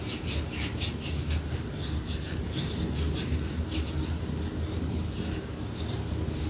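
Fingers rubbing turmeric paste over the bare skin of an arm, making a run of short, scratchy strokes, several a second, that come and go. A steady low hum runs underneath.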